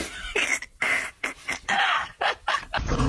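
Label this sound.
dog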